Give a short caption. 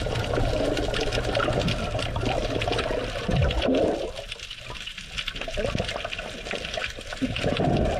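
Muffled water movement and gurgling picked up by a GoPro action camera held underwater.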